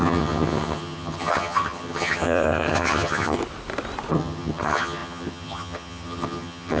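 A hooked crappie splashing briefly at the surface beside a kayak, then scattered short knocks and rustles of handling against the kayak's plastic hull.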